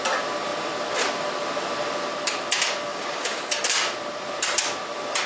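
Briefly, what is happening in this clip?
Tack welding stainless steel spoons with an electric arc welding torch: a steady hum with a high whine runs throughout.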